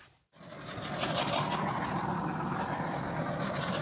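Small handheld butane torch hissing steadily as it is passed over wet acrylic pour paint, which is usually done to pop air bubbles and bring up cells. The hiss starts suddenly about half a second in, after a moment of silence.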